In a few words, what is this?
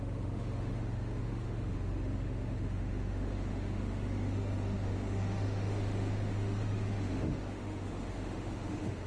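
vehicle engine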